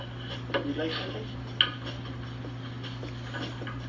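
Light clinks and clicks of hard objects being handled, with one sharp click a little under two seconds in, over a steady low hum.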